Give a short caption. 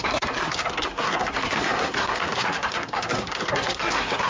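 Heavy rain pouring down: a dense, steady patter crowded with many sharp little taps.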